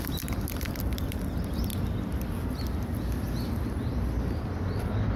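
Outdoor ambience: a steady low rumble, a cluster of sharp ticks in the first two seconds, and a few faint short bird chirps in the middle.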